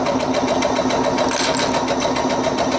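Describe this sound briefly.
Domestic sewing machine running at a steady pace, stitching a seam with a fast, even patter of stitches.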